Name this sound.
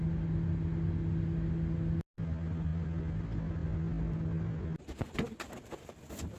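hum; panel handling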